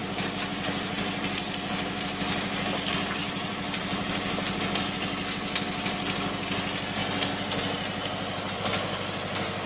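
An engine running steadily at an even speed, under the dense crackle and spatter of arc welding on a steel pipeline repair sleeve.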